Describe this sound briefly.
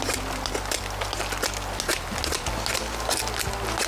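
Wood fire crackling.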